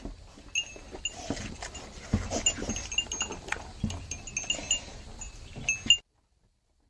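Goat biting and chewing watermelon from a hand, a run of wet crunches and low thuds, with short high tinkling notes repeating over it. The sound cuts off abruptly about five and a half seconds in, leaving only faint tinkling.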